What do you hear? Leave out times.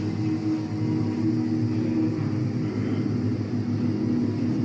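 A group of people humming together on a long, steady 'mmm' at many different pitches that overlap into a drone, as in bhramari (humming bee breath) pranayama.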